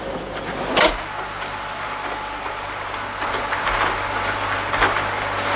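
A brief sharp sound about half a second in, then an upright electric vacuum cleaner running, growing louder toward the end.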